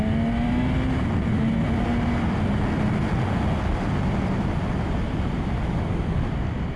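BMW superbike's inline-four engine revving up hard under acceleration, its pitch climbing for about two seconds, then running at a steadier note. Heavy wind rush over the microphone at speed.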